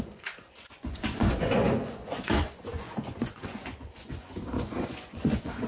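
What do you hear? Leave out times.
Cardboard box and packaging being opened and handled: flaps rustling, plastic wrap crinkling, and irregular knocks and thuds as a small engine is lifted out and set on a wooden bench.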